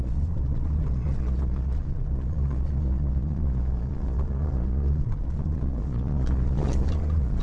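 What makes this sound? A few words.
truck engine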